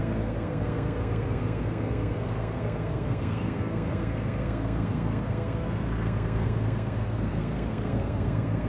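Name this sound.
crowd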